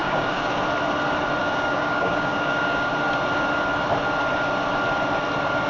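Nova Bus RTS-06 transit bus with its Detroit Diesel Series 50 engine running, heard from inside the passenger cabin: a steady, even drone with a constant high whine over it.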